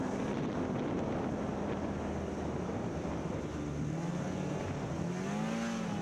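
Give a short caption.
Snowmobile engine running and revving.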